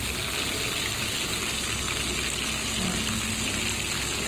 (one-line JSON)
{"title": "Stadtkern, Essen, Deutschland - essen, kennedy square, fountain", "date": "2014-04-04 13:40:00", "description": "On a big plain city square. The sound of a circular water fountain in the mild spring wind.\nAuf einem großen, flachen Stadtplatz. Der Klang von vier Wasserfontänen an einem runden Brunnen.\nProjekt - Stadtklang//: Hörorte - topographic field recordings and social ambiences", "latitude": "51.46", "longitude": "7.01", "altitude": "86", "timezone": "Europe/Berlin"}